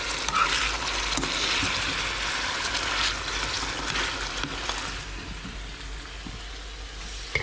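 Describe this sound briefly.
Pieces of lamb sizzling as they fry in a pan.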